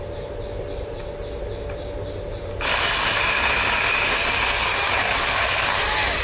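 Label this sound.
chainsaw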